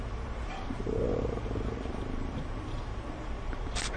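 Low, steady background hum, with a faint, indistinct sound rising briefly about half a second in.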